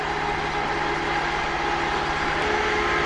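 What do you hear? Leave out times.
Marine travel lift's engine and hydraulics running steadily, a loud drone with a held whine, as it lowers a sailboat in slings into the water.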